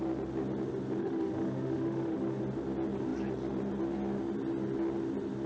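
Bombardier Q400 Dash 8's Pratt & Whitney PW150A turboprop engines and six-bladed propellers heard from inside the cabin while taxiing: a loud, steady propeller drone of several even hum tones over engine rush.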